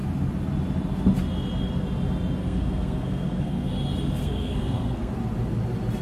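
Road traffic on a busy city main road: a steady rumble of passing vehicles and engines. A single sharp knock about a second in.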